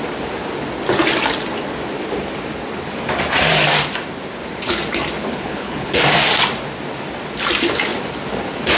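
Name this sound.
water pouring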